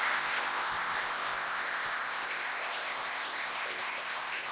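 A crowd of people applauding, loud, dense and steady.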